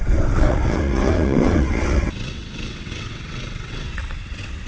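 Can-Am Renegade 800 ATV's V-twin engine running at low speed as the quad starts down an icy slope. About two seconds in the sound drops abruptly to a fainter, steady low engine rumble.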